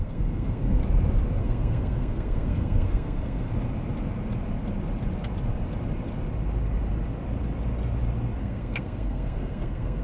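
Steady rumble of an engine running, with wind buffeting the microphone. Quick light ticks come about three a second through the first half, and a few sharper clicks follow later.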